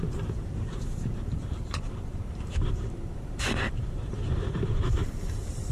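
Steady low wind rumble on the camera microphone aboard a small boat, with a few faint clicks from handling a spinning rod and line. About three and a half seconds in comes a brief, loud swish as an arm sweeps across the camera during a cast.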